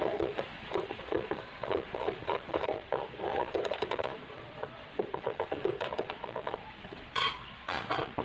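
A screwdriver clicking and scraping against the plastic housing of a blender base as the last screw is undone, with many small knocks from the housing being handled and two louder knocks near the end.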